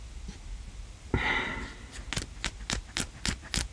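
A soft sigh into the microphone about a second in, followed by six quick, evenly spaced clicks, about four a second.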